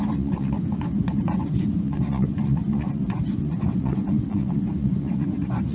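Pen writing on lined notebook paper: a run of short, light scratching strokes as words are written out, over a steady low hum.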